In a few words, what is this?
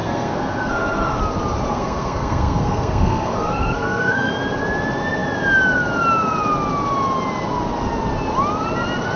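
siren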